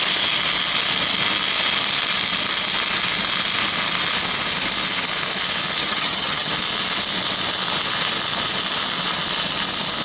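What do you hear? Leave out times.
Flux-cored wire-feed arc welding a fillet weld on steel angle bar, the machine at about 22½ volts with the wire feed a little light.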